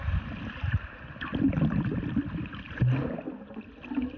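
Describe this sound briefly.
Swimming-pool water heard through a phone microphone held under the surface: muffled gurgling and bubbling with dull knocks and rumbles from bodies and hands moving in the water.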